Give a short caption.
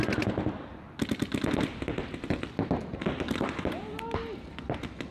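Paintball markers firing rapid strings of shots in several overlapping volleys.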